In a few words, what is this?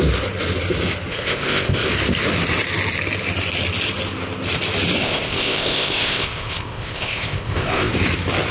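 plastic wrap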